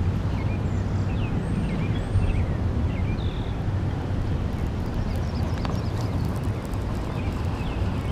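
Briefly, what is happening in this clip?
Outdoor pond-side ambience: many short bird chirps scattered over a steady low background rumble.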